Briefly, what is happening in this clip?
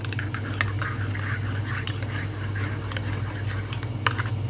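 A Nespresso appliance humming steadily, with a few light clicks.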